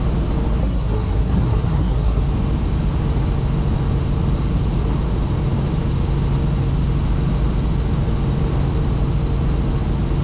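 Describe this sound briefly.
Helicopter running steadily in flight: a constant low drone with a steady hum over rushing noise, unchanging throughout.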